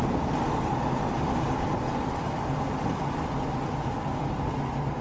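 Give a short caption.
Steady road noise inside a moving car: engine and tyre drone.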